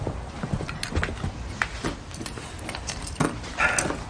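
Scattered clicks and knocks of a bag and its contents being handled, with a short rustle near the end.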